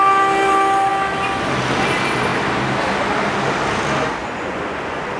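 Street traffic noise with a vehicle horn sounding one long, steady note at the start that dies away after about a second and a half. The traffic noise eases a little about four seconds in.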